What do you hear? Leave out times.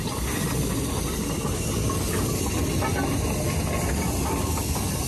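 Austerity 0-6-0 saddle tank steam locomotive and its train passing close by, with steam hissing and wheels clicking over the rail joints.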